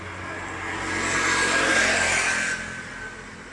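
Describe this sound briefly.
A road vehicle passing close by.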